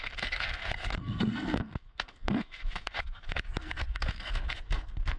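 Clothing rubbing and scraping against the camera microphone, with frequent sharp clicks and knocks from handling.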